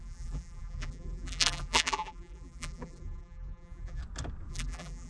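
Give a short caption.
Small metal clicks and rattles of a screwdriver and loose bolts being handled while dashboard trim bolts are undone.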